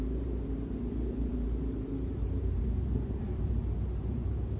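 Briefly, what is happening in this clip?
A steady low rumble with a faint hum and a thin, steady high-pitched hiss above it.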